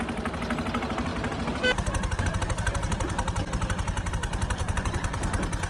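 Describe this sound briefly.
Massey Ferguson 9500 tractor diesel engines running through tall straight exhaust stacks, with a fast, even exhaust beat.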